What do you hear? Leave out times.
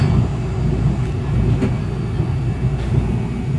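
Steady low rumble inside a Busan–Gimhae Light Rail car standing at a station platform, with a few faint clicks.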